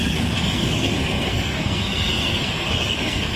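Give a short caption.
Double-stack intermodal freight cars of a BNSF train rolling past close by, a steady, loud rush of wheels on rail.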